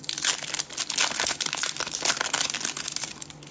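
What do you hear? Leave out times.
Foil wrapper of a Pokémon trading card booster pack crinkling and tearing as it is ripped open and the cards are slid out.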